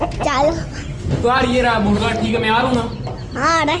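Chickens clucking in a wire-mesh coop: about five separate calls, each bending up and down in pitch.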